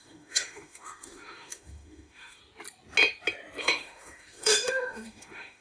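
A few sharp clicks of wooden chopsticks against a metal tray of rice paper salad, the loudest about four and a half seconds in, with soft chewing sounds in between.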